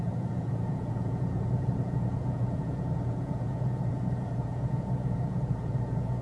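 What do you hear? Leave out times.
A steady low mechanical hum with a thin, constant higher tone over it, unchanging throughout.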